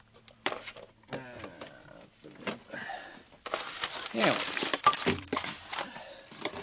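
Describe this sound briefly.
Cardboard box and a clear plastic bag being handled while a boxed figure is unpacked.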